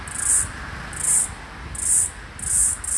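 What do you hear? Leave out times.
Floury baker cicada (Aleeta curvicosta) calling.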